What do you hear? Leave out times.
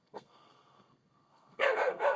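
Dog barking in repeated short, sharp barks, grouped in three bouts with pauses between them: defensive barking at a person the dog is afraid of.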